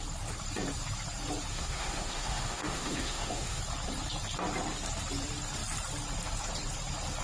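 Maggi-noodle Manchurian balls deep-frying in hot oil in a kadhai: a steady sizzle and bubble, with a few light clicks of a slotted spoon against the pan as the balls are turned.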